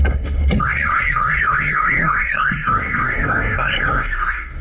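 Car alarm siren wailing, its pitch sweeping up and down about three times a second, set off as the driver's door is opened because the car's battery had been disconnected. A few clicks come before it, and it stops shortly before the end.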